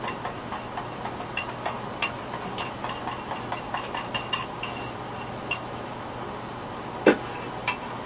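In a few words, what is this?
bowl and utensil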